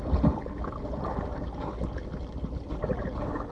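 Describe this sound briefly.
Muffled underwater sound of a swimming pool heard from beneath the surface: water churned by swimmers and bubbling, with small sharp knocks throughout.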